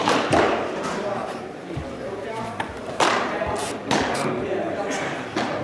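Baseballs smacking into leather gloves, about five sharp pops at irregular intervals that echo in a large gym, over a murmur of voices.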